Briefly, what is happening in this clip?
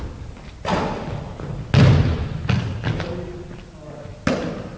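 Basketball thudding against a hardwood gym floor during passing and dribbling, echoing through a large hall; a string of separate thuds.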